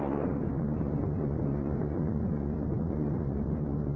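Loud, steady rumble of a nuclear explosion with no breaks, heavy in the low range, its brightness dulling slightly over the first second.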